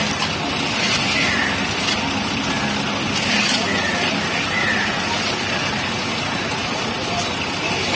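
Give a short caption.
Steady outdoor background noise with faint distant voices, broken a few times by short scrapes of a shovel blade scooping elephant dung off the dirt.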